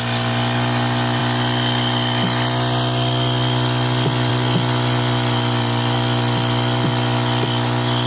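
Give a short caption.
Small engine-driven power sprayer running steadily at a constant pitch, pumping apple spray mix from a drum through its hose.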